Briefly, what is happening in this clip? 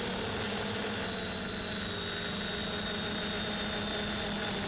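Quadcopter in flight, its four DJI E300 920kV brushless motors and 9.4-inch propellers whining loudly and steadily. The pitch shifts a little with throttle changes.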